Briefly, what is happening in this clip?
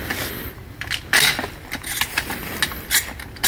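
Sharp mechanical clicks and light clatter of firearm and gear handling.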